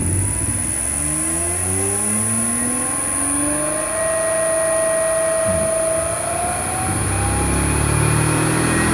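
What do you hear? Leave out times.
Three-phase induction motor driven by a variable-frequency inverter, accelerating from standstill to full speed at 120 Hz.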